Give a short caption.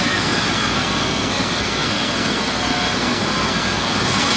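Inside a moving PAZ 320414 bus: the drivetrain whine rises as the bus speeds up and falls as it slows, over road rumble. A few knocks and rattles from the body come through along the way.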